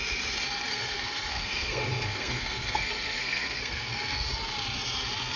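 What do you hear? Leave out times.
Battery-operated bump-and-go toy car's small electric motor and plastic gearbox whirring steadily as it drives.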